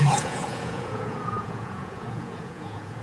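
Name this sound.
human voice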